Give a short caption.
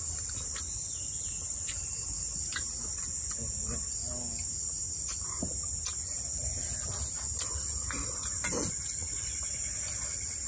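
Steady high-pitched drone of forest insects, with scattered small clicks and knocks throughout.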